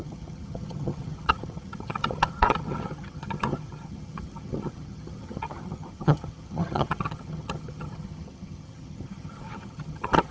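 Scattered knocks, clicks and rustles of someone walking on packed snow and opening the minivan's tailgate, the loudest a sharp knock near the end.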